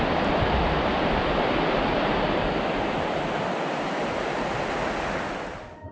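Steady rush of river water flowing over stones, cutting off suddenly near the end.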